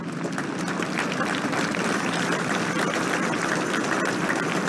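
Large crowd applauding, the clapping swelling over about the first second and then holding steady.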